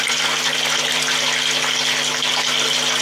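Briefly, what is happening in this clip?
Red fox eating meat close to the microphone: small wet smacks, clicks and licks over a steady hiss and a low, steady hum.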